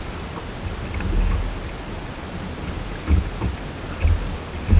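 Water lapping and splashing against the hull of a Hobie Outback kayak as it is towed along by a hooked fish, with irregular low thumps of wind buffeting the microphone.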